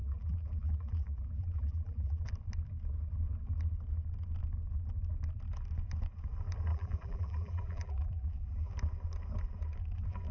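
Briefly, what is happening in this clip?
Mountain bike ridden over a bumpy forest dirt trail, heard through a mounted action camera: a steady low wind buffeting on the microphone, with frequent rattles and knocks from the bike jolting over roots and ruts.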